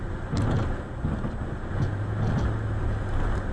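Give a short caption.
Snow plow truck's engine running, heard from inside the cab as a steady low hum, with a few sharp knocks and rattles.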